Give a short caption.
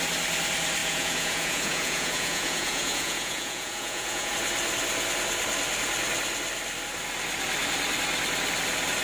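Band sawmill running steadily, its band saw blade cutting through a teak log.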